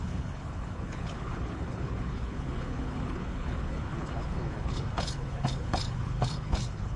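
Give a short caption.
Steady low street-traffic rumble.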